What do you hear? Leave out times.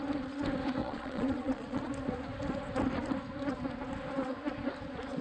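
A colony of Africanized honeybees buzzing loudly and steadily from an opened brood chamber, a dense hum with a few soft knocks as frames are handled.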